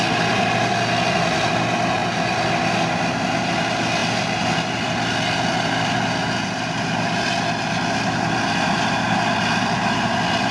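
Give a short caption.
John Deere combine harvesting soybeans.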